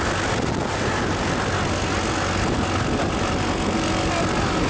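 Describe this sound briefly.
Motorcycle on the move: steady engine drone mixed with wind rushing over the microphone.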